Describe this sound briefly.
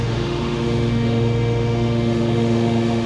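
Gravely 52-inch zero-turn mower's engine running at full throttle with the blades engaged.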